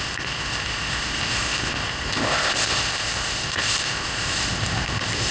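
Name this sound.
grass rustling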